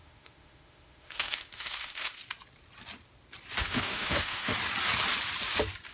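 Plastic packaging crinkling as it is handled: a few short rustles starting about a second in, then steady crinkling through the last two seconds or so.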